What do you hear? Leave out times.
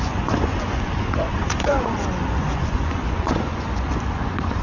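Tennis ball rally on a hard court.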